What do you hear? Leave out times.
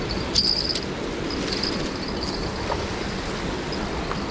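Steady rushing noise of flowing river water, with a faint high buzz of insects coming and going.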